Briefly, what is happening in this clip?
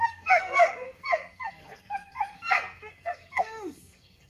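Eight-week-old herding puppy yapping at sheep.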